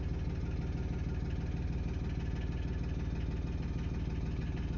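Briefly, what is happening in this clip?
John Deere Gator's Yanmar diesel engine idling steadily.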